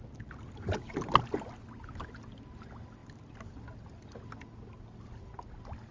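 Small waves lapping against a plastic fishing kayak's hull, with scattered small clicks and knocks of fishing gear and a couple of louder knocks about half a second in, over a faint steady low hum.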